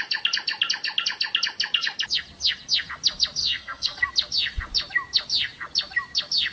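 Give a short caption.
Java sparrow singing.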